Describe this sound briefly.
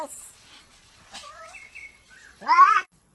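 Domestic cats meowing in a string of short, separate calls, each rising and falling in pitch.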